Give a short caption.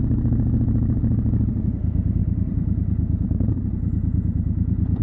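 Triumph Scrambler 1200 XC's 1200 cc parallel-twin engine running at low city speed, holding fairly steady revs with a few throttle changes.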